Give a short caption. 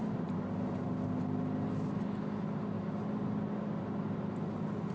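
Engine and tyre noise heard inside a car's cabin while driving along a road at a steady pace. The engine note holds steady, shifting in pitch now and then.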